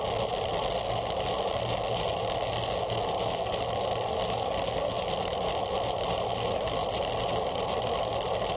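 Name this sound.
wind noise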